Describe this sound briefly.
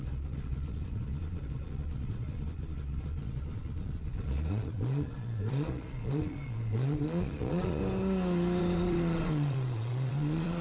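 Single-turbo Toyota Supra Mk4's built 3.0-litre 2JZ-GTE inline-six heard from inside the cabin.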